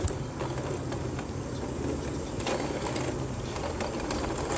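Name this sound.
car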